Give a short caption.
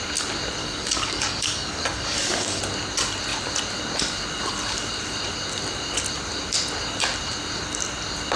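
Close-miked eating sounds: chewing and crunching, with many sharp, irregular clicks and cracks as food is bitten and torn apart by hand.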